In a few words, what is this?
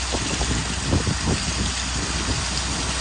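rustling corn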